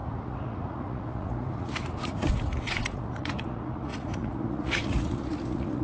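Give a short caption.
Steller's jay pecking and rummaging among sunflower seeds on a wooden feeder platform: a scatter of sharp taps and scrapes with a few louder knocks, over a steady low hum.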